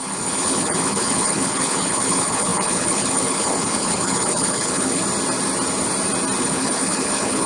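Boeing 747-8F's turbofan engines running steadily: an even rush with a thin, steady high-pitched whine above it.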